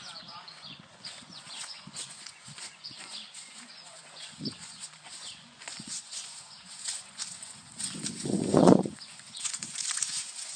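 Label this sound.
footsteps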